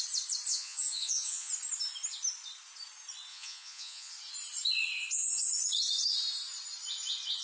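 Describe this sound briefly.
Birds singing.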